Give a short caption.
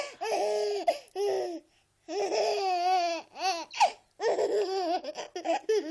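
A five-month-old baby giggling and laughing in a string of short, high-pitched bursts.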